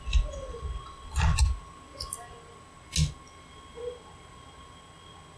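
Light clicks and taps as a 2.5-inch laptop hard drive in its metal mounting bracket is pressed down and screwed into the bay with a small screwdriver. A few soft clicks come first, then a louder double click about one and a half seconds in and a single sharp click a little later.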